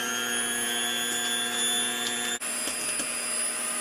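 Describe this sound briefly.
Electric hand mixer running at high speed, its twin beaters whirring through butter and egg in a stainless steel bowl.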